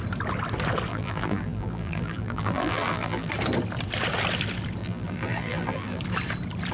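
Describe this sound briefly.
Steady low hum with water and wind noise of a fishing kayak out on open water, broken by scattered sharp clicks and knocks from gear on board.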